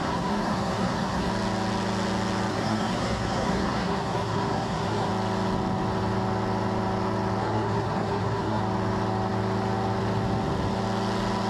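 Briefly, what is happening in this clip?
Powered parachute engine running steadily in flight, heard close up from the seat.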